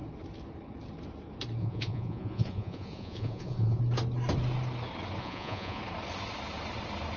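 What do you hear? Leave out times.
Scania G460 truck's 13-litre straight-six engine heard from inside the cab. Its pitch falls as the truck slows down.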